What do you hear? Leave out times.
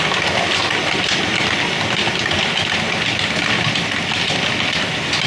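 Model railway train running along the track, a steady running noise with many sharp clicks of the wheels over rail joints and points.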